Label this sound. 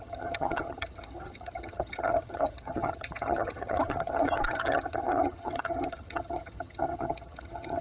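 speargun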